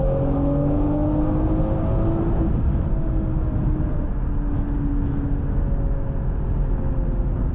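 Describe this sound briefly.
2022 BMW M240i's turbocharged 3.0-litre inline-six, heard from inside the cabin through a Cobra axle-back exhaust with the stock mufflers and valves removed and a catted downpipe. The car accelerates hard.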